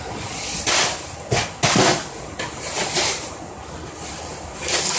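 Knocks and clunks of things being handled in a high kitchen cupboard as someone reaches up into it. There are two sharp, loud knocks about one and two seconds in, then a few softer clunks.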